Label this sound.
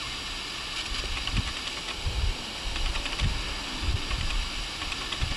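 background noise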